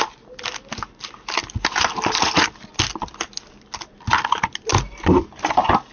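Foil-wrapped hockey card packs crinkling and rustling as they are pulled from an opened cardboard box and spread out on a table: a run of short, irregular rustles.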